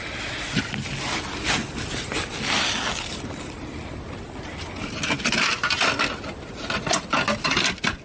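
A quick run of sharp scrapes and knocks in the second half as a hand reaches into the fire box opening of a cob wall, working against the dried mud and straw inside.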